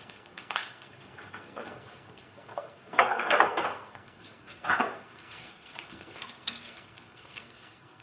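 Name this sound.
whisk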